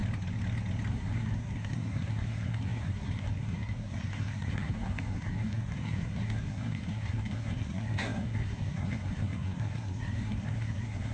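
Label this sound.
truck engine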